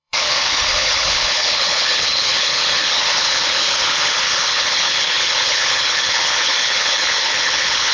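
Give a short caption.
Angle grinder cutting through square steel tube with a 1 mm Flexovit abrasive cut-off wheel: a steady high motor whine over the hiss of the cut.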